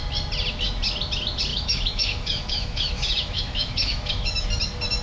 09:27 Berlin, Buch, Mittelbruch / Torfstich 1 - pond, wetland ambience
Reed Warbler (Drosselrohrsänger) and Cuckoo (Kuckuck) among others, wind in reed, Sunday morning church bells
Deutschland, 16 May 2021, ~09:00